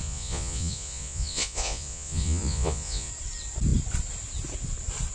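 Scattered dull thuds and a few sharp knocks from coconut halves being handled as the copra meat is worked out of the shells. Under them runs a steady high-pitched insect drone, with a few faint chirps.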